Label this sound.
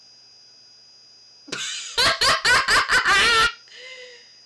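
laughter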